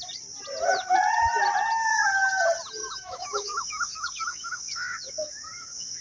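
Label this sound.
rooster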